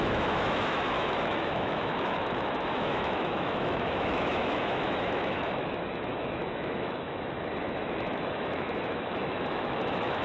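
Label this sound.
wind noise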